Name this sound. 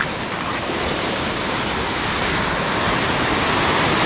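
ocean waves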